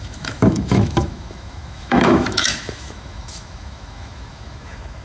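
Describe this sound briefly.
Wooden drawers and doors of a lacquered wooden sideboard being handled: a series of separate knocks and short scrapes.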